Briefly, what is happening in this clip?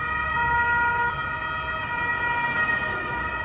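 Two-tone hi-lo sirens of a Carabinieri escort convoy passing at speed, several sirens overlapping in stepping high and low notes.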